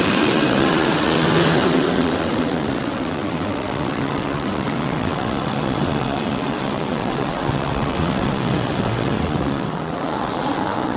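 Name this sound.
traffic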